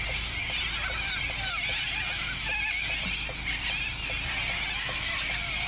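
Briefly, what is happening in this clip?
A large flock of wild corellas (white cockatoos) calling all at once: a steady din of many overlapping squawks and chatter.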